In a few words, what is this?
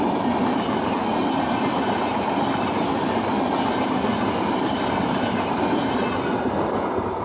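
train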